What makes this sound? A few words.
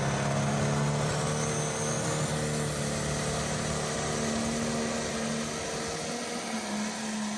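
pulling tractor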